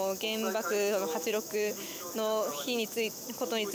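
A young woman speaking Japanese, over a steady high-pitched drone of cicadas in the trees.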